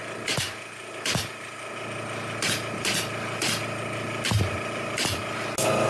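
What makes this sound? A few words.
power tool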